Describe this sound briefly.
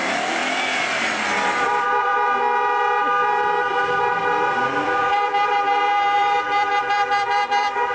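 Several car horns honking together.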